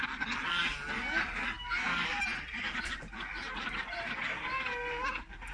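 Flock of farmyard poultry, ducks and chickens among them, calling over one another: many short overlapping calls.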